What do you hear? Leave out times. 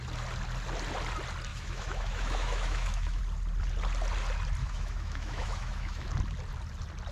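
Shallow sea water sloshing and splashing around a wader pushing an inflatable boat, under a steady low rumble of wind on the microphone.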